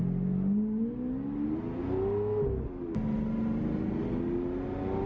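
Lamborghini Aventador's 6.5-litre V12 accelerating hard: the engine note climbs, drops abruptly about three seconds in with a sharp crack as the single-clutch gearbox shifts up with a brief cut in power, then climbs again.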